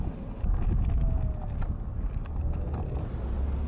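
Riding a scooter over pavement: a low rumble of wheels and wind on the handlebar-mounted microphone, stronger from about half a second in, with a faint whine and a few light clicks and rattles.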